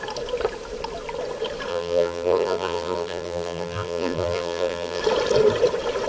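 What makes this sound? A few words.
scuba bubbles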